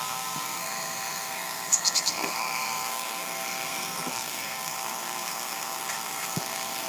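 Electric hair clipper running with a steady buzz as it trims the hair between a dog's toes. About one and a half seconds in there is a quick run of four sharp clicks.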